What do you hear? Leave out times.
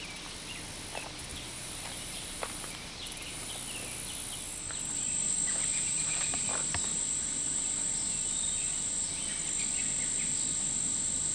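Insects trilling outdoors in summer.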